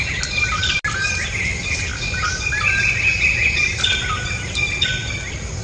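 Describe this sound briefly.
Birds chirping and calling in short, repeated notes, over a steady low background rumble.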